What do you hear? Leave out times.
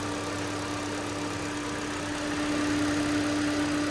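Ford Fiesta engine idling on its first run after a new timing belt was fitted, with no misfires.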